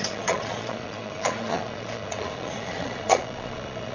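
Babies sucking on feeding bottles: a few soft, irregular clicks and smacks, the loudest late on, over a faint steady hum.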